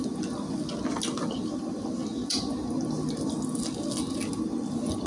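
Close-up eating sounds as a breaded pork chop is bitten and chewed: three short sharp clicks, the loudest about halfway through, over a steady low hum.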